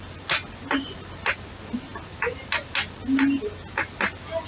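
Chalk tapping and clicking against a blackboard while digits are written into a grid: about a dozen sharp, irregularly spaced taps, roughly two a second.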